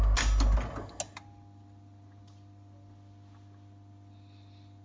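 Wurlitzer 750E jukebox: the sound of the playing record cuts off with a sharp click about half a second in, followed by two quicker mechanical clicks. After that the machine hums steadily and quietly.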